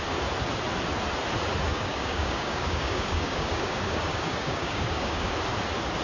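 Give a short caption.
Glacier-fed Kennicott River rushing past in a steady, unbroken wash of fast water.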